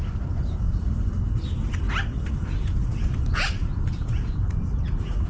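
Magpies calling from a tree: a few short calls, the strongest about three and a half seconds in, over a steady low rumble.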